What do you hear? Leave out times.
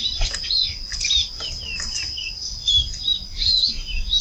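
Small birds chirping in a quick run of short, sliding calls, over a steady high-pitched tone.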